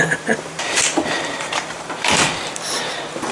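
A short laugh, then a few light clicks and one loud thump about two seconds in as a VW Beetle's door is opened and shut on getting out of the car. The electric motor is already switched off.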